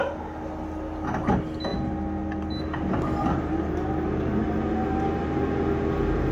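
Colour laser copier starting a copy job: a few sharp clicks in the first second and a half, then its motors spinning up into a steady whir that slowly grows louder, with a whine rising in pitch near the end.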